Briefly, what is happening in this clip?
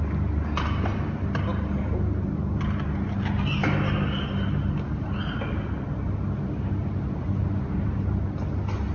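Weight plates being loaded onto a hanging barbell: scattered metallic clanks and knocks as the plates slide onto the bar sleeves.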